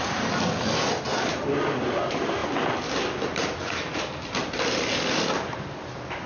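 Box cutter blade slicing and scraping along packing tape on a cardboard box, in a series of short strokes with one longer cut about four and a half seconds in.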